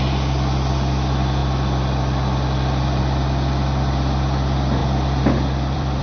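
John Deere 35D mini excavator's diesel engine running steadily, holding a load on its arm. A single short knock sounds about five seconds in.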